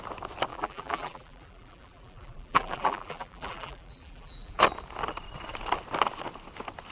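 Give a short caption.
Clear plastic sheeting rustling and crinkling as it is handled and smoothed over a garden bed, with a few sharp clicks and knocks.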